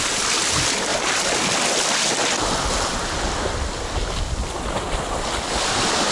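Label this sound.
surf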